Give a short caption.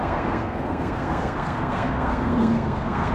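Skateboard wheels rolling on pavement.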